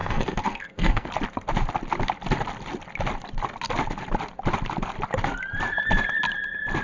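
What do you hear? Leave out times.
Sound-design soundtrack: a busy run of clicks and knocks with two short low upward swoops.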